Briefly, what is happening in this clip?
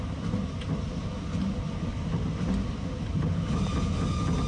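Osaka Monorail 2000 series straddle-type rubber-tyred monorail running, heard onboard.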